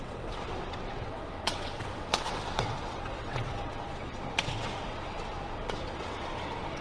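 Badminton rally: sharp cracks of racket strings striking the shuttlecock, about five hits a second or two apart, the loudest near the end, over a steady low hall hum.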